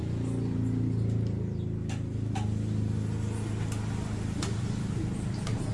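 A steady low engine drone, easing off a little just after the start, with a few light clicks over it.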